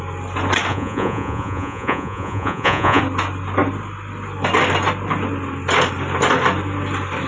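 JCB backhoe loader's diesel engine running steadily while its bucket digs into earth and a neem tree root, giving a string of crunching knocks and scrapes. They come in loud clusters between about half a second in and six and a half seconds in.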